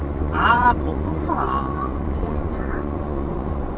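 Steady low rumble of a car driving, heard from inside the cabin, with two brief voice sounds near the start.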